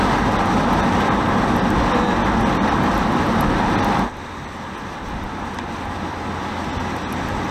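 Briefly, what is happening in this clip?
Mercedes Sprinter 316 CDI diesel pickup driving along a road, with steady engine and tyre noise.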